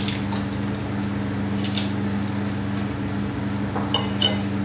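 Someone chewing a mouthful of fried breakfast, with a few soft, wet mouth noises, over a steady low electrical hum. Near the end, two light clinks of cutlery against the plate.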